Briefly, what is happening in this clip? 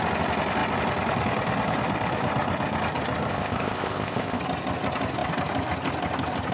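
Single-cylinder diesel engine of a Sifang power tiller running steadily just after being started, with a rapid, even chug from each firing stroke.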